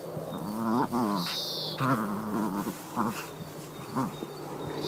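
Pinscher dog growling in play while tugging on a toy: short, wavering growls that rise and fall, repeated every second or so, with two brief high squeaks.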